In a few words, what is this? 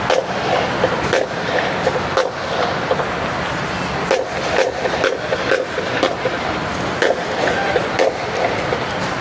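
clicks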